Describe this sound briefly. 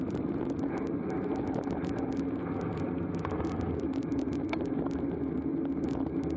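Wind buffeting the action camera's microphone, with road noise, while riding at about 20–25 km/h.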